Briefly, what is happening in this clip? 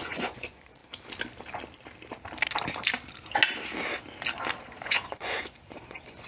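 Two people slurping Filipino-style spaghetti and chewing, with irregular slurps and mouth sounds close to the microphone.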